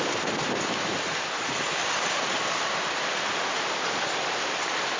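Raw sewage and floodwater welling up out of a burst drain, a steady rushing hiss of water.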